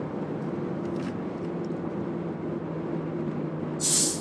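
Steady road and engine noise of a car driving along, heard from inside the car, with a low steady hum. About three and a half seconds in comes a short, loud hiss lasting about half a second.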